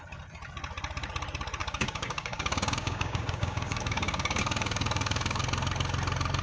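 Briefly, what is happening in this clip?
Massey Ferguson 135 tractor engine running steadily under load while pulling a disc plough.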